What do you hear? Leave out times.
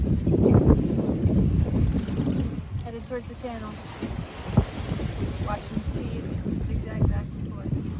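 Wind blowing across the microphone and water rushing along the hull of a small sailboat under sail in a strong breeze.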